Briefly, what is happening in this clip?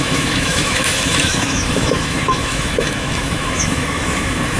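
Sliced onions frying with a faint sizzle in hot ghee in a clay pot, stirred with a wooden spoon that knocks lightly against the pot a few times.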